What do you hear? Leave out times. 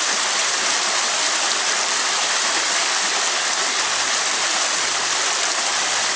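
A small mountain stream rushing and splashing over rocks close by, a steady, even rush of water.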